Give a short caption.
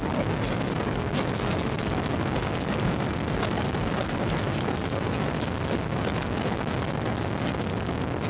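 Yamaha RX100's two-stroke single-cylinder engine running steadily while the bike cruises at about 80 km/h, mixed with wind noise on the microphone.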